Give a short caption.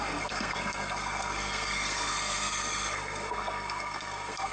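Scuba diver breathing through a regulator underwater.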